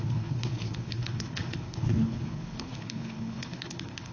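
Keys of a Texas Instruments BA II Plus Professional financial calculator being pressed: a string of quick, irregular button clicks as a number is keyed in.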